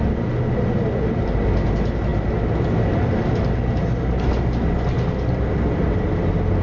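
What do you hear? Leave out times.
Scania K94UB bus underway, heard from inside: its Scania DC9 9-litre six-cylinder diesel running steadily through the ZF automatic gearbox over a deep road rumble, with a thin steady high whine and frequent small rattles and clicks.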